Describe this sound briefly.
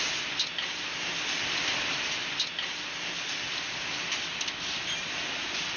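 Machines making steel rebar couplers running together, a steady noisy clatter and hiss with scattered clicks.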